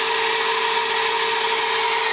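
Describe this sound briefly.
Flow bench running, drawing air through a ported Studebaker cylinder head: a steady rushing hiss with a constant hum.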